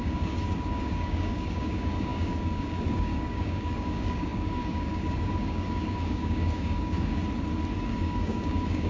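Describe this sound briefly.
Passenger train running along the track, heard from the front cab: a steady low rumble of wheels on rail with a constant high whine.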